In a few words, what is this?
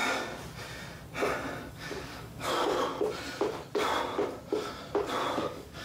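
breathing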